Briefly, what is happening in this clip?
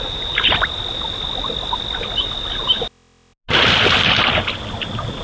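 Pond-edge outdoor sound picked up by a trail camera: a steady high-pitched drone with many short splashes and clicks of water over a low rumble.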